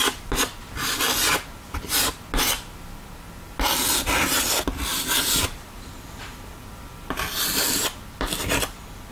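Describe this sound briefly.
Chalk writing on a small chalkboard: scratchy strokes of varying length and sharp taps, in uneven bursts with short pauses.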